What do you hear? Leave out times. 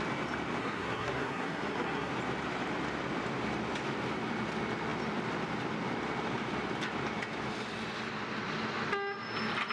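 Wirtgen W2200 cold milling machine at work: its diesel engine running under load and the milling drum grinding up the asphalt surface, a loud, steady din with a constant low hum.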